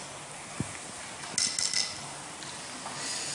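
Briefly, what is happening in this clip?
Sharp wooden taps from sticks struck on banduras, coming in quick runs.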